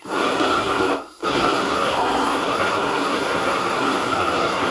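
Electric hand blender motor running on its chopper bowl, blending tuna, capers, anchovies and mayonnaise into a sauce. It runs in pulses, stopping briefly at the start and again just over a second in, then runs steadily with a high whine.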